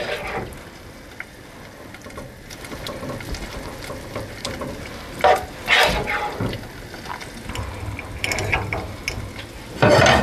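Spoon scraping and knocking in a baking pan as ricotta is scooped and spread over a lasagna layer: a few short scrapes and clatters, the loudest near the end.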